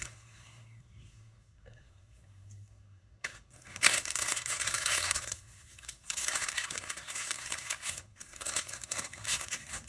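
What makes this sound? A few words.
crinkling material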